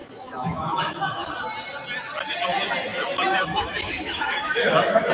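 Indistinct chatter of several people talking in a large gymnasium, growing louder near the end.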